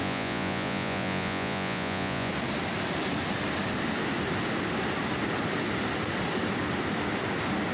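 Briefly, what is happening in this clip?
Floodwater pouring over a dam spillway and churning white at its foot.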